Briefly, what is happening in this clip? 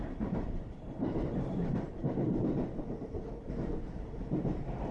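Train running along the track, heard from inside the carriage.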